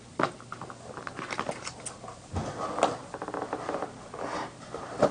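Plastic toy packaging being handled and pried at: scattered sharp clicks and crinkling, with a busier stretch of crackling in the middle.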